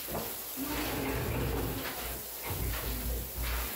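Water hissing from a garden hose spray nozzle and spattering onto a bed of gravel screenings, with some low rumbling underneath. The screenings are being soaked so they settle before tamping.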